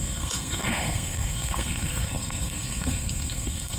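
Steady high-pitched insect drone, with one sharp knock about half a second in and a fainter click near the end.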